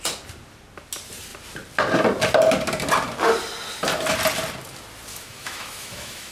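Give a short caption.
Handling noises: a run of short, sharp clicks and knocks.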